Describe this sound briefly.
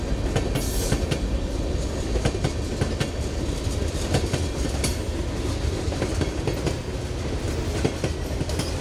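Freight train cars rolling past: a steady rumble of steel wheels with rapid clicking and clacking on the rails.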